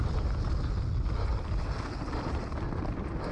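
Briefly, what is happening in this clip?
Wind buffeting a helmet-mounted camera's microphone while a hardtail mountain bike's tyres rumble over a dirt and rock downhill trail at speed, the bike rattling.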